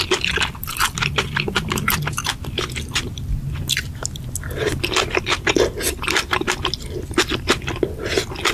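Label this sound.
chewing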